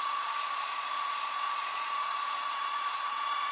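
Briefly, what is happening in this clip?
Hair dryer running steadily: a constant rush of blown air with a steady high-pitched motor whine.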